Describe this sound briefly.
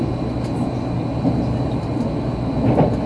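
Odakyu limited express train running at speed, heard from inside the passenger cabin.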